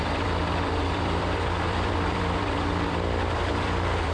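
Rotax 912 engine of a powered hang-glider trike running steadily with its pusher propeller turning, loud and close to the microphone mounted on the aircraft.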